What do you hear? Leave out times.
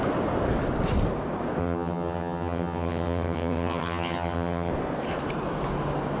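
Wind on the microphone over the steady wash of shallow surf water, with a few scattered faint clicks and knocks.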